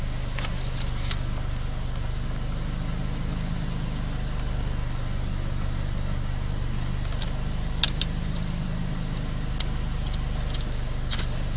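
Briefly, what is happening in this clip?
A few small, scattered clicks and taps of a Phillips screwdriver seating and turning a screw into a steering-wheel cruise control switch, over a steady low hum.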